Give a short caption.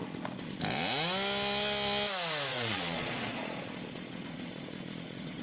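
Poulan Pro PP4018 chainsaw's two-stroke engine revved with the throttle trigger.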